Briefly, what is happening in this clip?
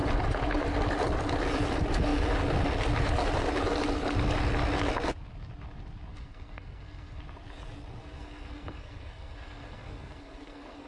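Mountain bike rolling over a gravel track: tyre noise and wind buffeting the microphone.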